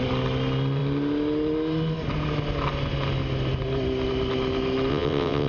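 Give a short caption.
Motorcycle engine running under changing throttle, its pitch climbing and falling again and again as it accelerates and eases off. A steady rush of wind noise lies underneath.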